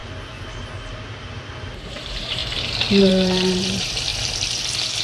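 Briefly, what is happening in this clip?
Hamburger patties sizzling in oil in a frying pan.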